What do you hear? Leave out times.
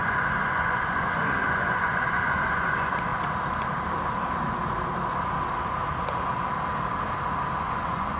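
HO-scale model freight train rolling past.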